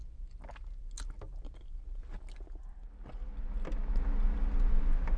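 Close-up chewing of a mouthful of grilled chicken and broccoli Alfredo, with small clicks of a plastic fork on the plate. A low rumble swells about four seconds in.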